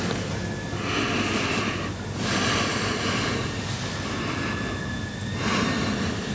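Close, heavy breathing through the nose: several slow breaths, each a soft rush of air about a second long, over a low steady hum.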